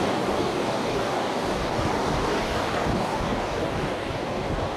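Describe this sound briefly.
Sea surf breaking and washing up on a sandy beach, a steady rushing wash, with wind buffeting the microphone in low rumbles.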